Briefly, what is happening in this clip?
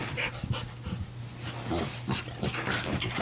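A dog vocalizing.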